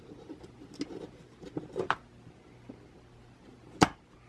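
Small scrapes and taps of a soldering iron and solder wick working on the metal terminals of a Morse key while old solder is wicked off a joint, with one sharp click about four seconds in. A faint steady low hum sits underneath.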